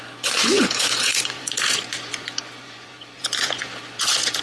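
Crunching of Cheetos cheddar jalapeño popcorn being chewed for a couple of seconds, with a short hum, then a plastic snack bag crinkling as it is handled near the end.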